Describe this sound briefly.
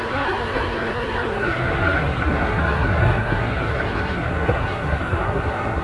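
Aircraft jet engines running as the aircraft passes: a steady rumble with a thin, high whine that sinks slightly in pitch.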